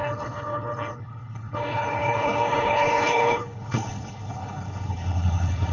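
Diesel locomotive sounding its multi-tone horn in two long blasts, the second longer than the first, then the deep rumble of its engine growing louder as it approaches.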